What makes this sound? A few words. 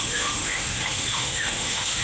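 chicken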